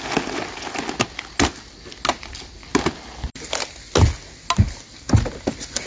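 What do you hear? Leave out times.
Plants being chopped and torn by hand.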